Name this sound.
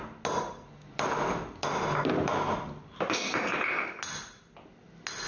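hammer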